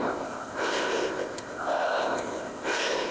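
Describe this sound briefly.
A person breathing heavily.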